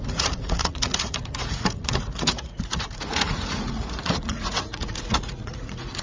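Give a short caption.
Hands kneading spice powders and a little water into a thick masala paste in a stainless-steel bowl: irregular wet squishes and sharp little clicks of fingers against the steel.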